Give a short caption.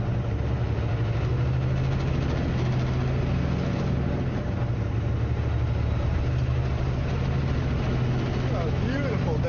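Semi truck's diesel engine and drivetrain heard from inside the cab, a steady low rumble as the loaded truck pulls through a roundabout and picks up speed onto the highway.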